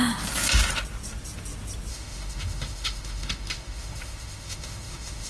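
Paintbrushes brushing and dabbing faintly on cardstock, with small scattered taps and one sharper knock about half a second in.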